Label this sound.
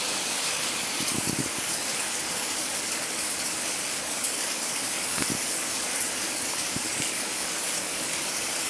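rain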